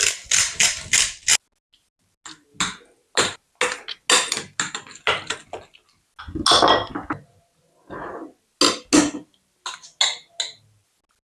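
A metal fork stirring and scraping thick tartar sauce in a ceramic bowl: quick clinks and scrapes of metal on china in short runs with pauses. It opens with a knock as a spice jar is set down on the wooden table.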